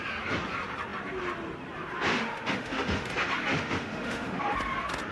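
In-car sound of a stock car crashing: a loud engine and road roar inside the cockpit, broken from about two seconds in by a run of hard bangs and clattering as the car is knocked about.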